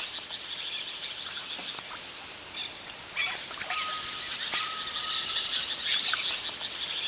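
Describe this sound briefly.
Tropical rainforest ambience: a steady high insect buzz with birds calling over it in chirps, short glides and a two-part whistled note.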